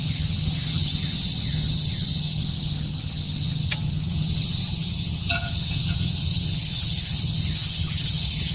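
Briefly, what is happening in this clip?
A steady, high-pitched drone from a chorus of insects in the woods, with a few light knocks and clinks as a skillet and small stove are handled.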